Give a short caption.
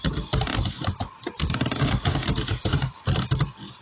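Typing on a computer keyboard: rapid runs of keystrokes broken by short pauses.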